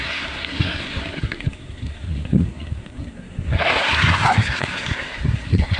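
Shallow sea water sloshing and lapping over a pebble bottom as a hand moves through it, with a low rumble underneath. The sloshing gets louder about three and a half seconds in.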